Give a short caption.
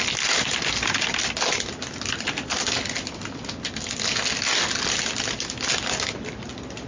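Foil trading-card pack wrappers and packaging crinkling and tearing as they are handled and ripped open, in irregular rustling spurts.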